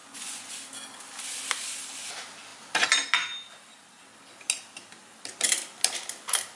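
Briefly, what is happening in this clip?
Metal clinks and scrapes of a scoop against a stainless-steel coffee canister with a clamp lid, as coffee is scooped out, in bursts with short pauses.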